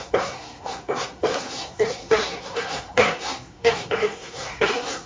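Chalk writing on a blackboard: a run of short scratchy strokes, about two or three a second, many with a faint squeak.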